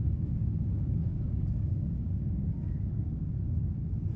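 Steady low rumble inside the passenger cabin of a Boeing 777 rolling on the ground after landing.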